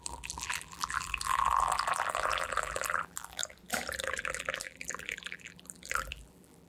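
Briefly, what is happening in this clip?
A single sharp click of a knife against a glass butter dish as a slice of butter is cut off.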